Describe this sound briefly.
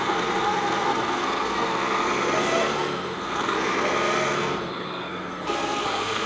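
1/14 scale RC six-wheel dump truck driving through loose dirt, its drive whining with a pitch that rises and falls as it works through the ground.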